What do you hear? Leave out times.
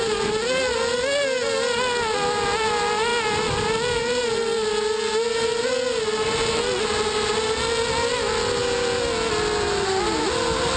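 QAV250 racing quadcopter's motors and propellers whining, recorded from a GoPro mounted on the frame.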